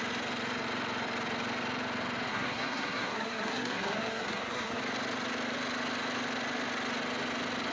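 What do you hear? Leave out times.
Snowmobile engine running steadily at an even pitch, heard from the rider's seat while cruising along a packed trail.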